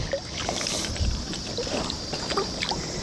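River water sloshing and splashing around a landing net held in the current, with a louder splash right at the start and then small scattered splashes and drips as hands work the netted ayu in the water.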